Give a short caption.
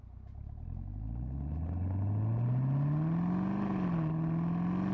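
2018 Chevrolet Camaro ZL1's supercharged V8 pulling away.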